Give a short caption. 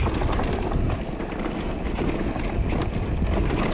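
Radon Deft electric mountain bike riding a dirt forest trail: steady tyre noise on the dirt with constant small rattles and knocks from the bike over the bumps, and wind rumble on the bike-mounted camera's microphone.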